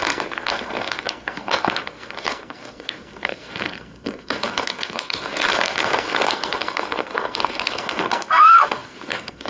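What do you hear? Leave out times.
A plastic snack bag of cashews crinkling and rustling as it is handled, in two long stretches.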